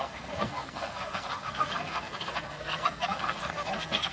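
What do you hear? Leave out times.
A close, crowded flock of Canada and greylag geese honking and calling over one another in a continuous overlapping clamour.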